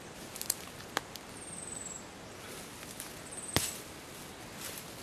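Footsteps over dry bush litter with a few sharp cracks of twigs and sticks; the loudest crack comes about three and a half seconds in. A short, thin, high whistle that falls in pitch sounds twice.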